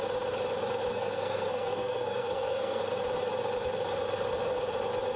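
Metal lathe machining stainless steel: a loud, steady mechanical whir with a strong droning tone.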